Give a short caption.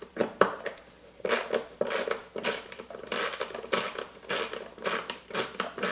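Screwdriver and hands working the hard plastic chassis of a Saeco Talea Ring Plus espresso machine during a teardown: irregular clicks, taps and scrapes of the tool and parts, in busy flurries.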